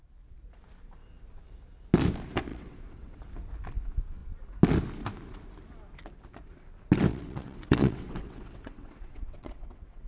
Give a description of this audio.
Matsu Pilgrimage Procession, Firecrackers and fireworks